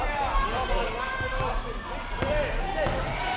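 Kickboxing sparring in a reverberant sports hall: voices calling out over a few dull thuds of kicks, punches and feet landing on the foam mats.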